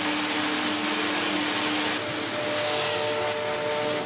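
Bus engines running and road traffic passing close by: a loud, steady rush of noise with a steady engine whine, which shifts to a higher pitch about two seconds in.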